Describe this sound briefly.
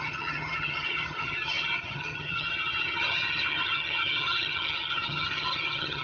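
New Holland Fiat 640 tractor's diesel engine running under load as it pulls an 18-disc harrow through a dry field, moving away.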